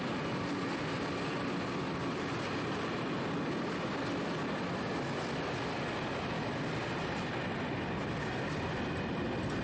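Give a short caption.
Freight train of stake flat wagons, some loaded with steel beams and plates, rolling steadily past. Its wheels and wagons make a loud, continuous noise on the rails.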